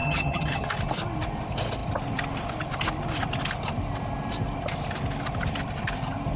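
Small clicks and taps of someone eating, from utensils and chewing, scattered over a steady low room hum. The sharpest click comes about half a second in.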